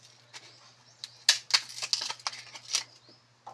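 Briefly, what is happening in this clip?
Irregular sharp snaps and knocks of dry firewood sticks being handled and laid on a small wood cooking fire, over a steady low hum.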